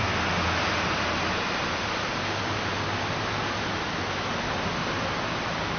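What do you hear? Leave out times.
Steady rush of city road traffic: tyres and engines blending into an even hiss.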